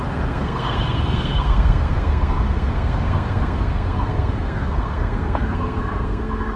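Passenger trains rolling away on parallel tracks: a steady low rumble of coaches and wheels on the rails, with a brief high-pitched squeal about a second in.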